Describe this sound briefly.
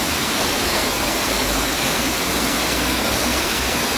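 Shallow stream running over rocks and around stepping stones: a steady rush of water, with a low rumble coming and going underneath.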